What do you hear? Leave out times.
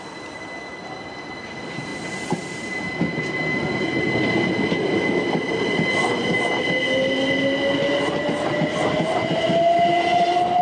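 Class 387 electric multiple unit moving off past the platform.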